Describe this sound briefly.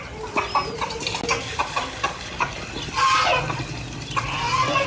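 Chickens clucking.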